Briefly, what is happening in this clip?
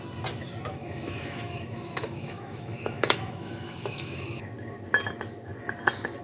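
A metal spoon clinking and scraping against a small glass jar and a steel strainer as dry powder is spooned in, with several sharp clinks.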